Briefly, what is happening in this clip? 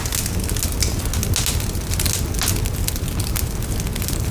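Wood fire crackling: irregular sharp snaps and pops over a steady low rumble of the burning logs, a few snaps louder than the rest.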